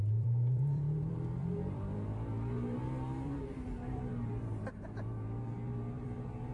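Honda Civic SiR's B16A 1.6-litre DOHC VTEC four-cylinder accelerating hard, heard from inside the cabin. The engine note climbs steadily for about four seconds and drops at an upshift. It then pulls on at a steadier pitch in the next gear.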